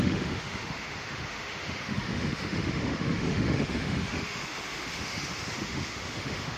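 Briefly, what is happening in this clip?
Wind buffeting an outdoor microphone: an uneven low rumble that swells and fades in gusts, over a faint steady hiss.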